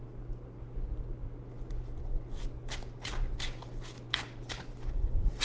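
Deck of tarot cards being shuffled by hand: a quiet start, then a run of quick card slaps about three a second from about halfway in, ending in a louder flurry.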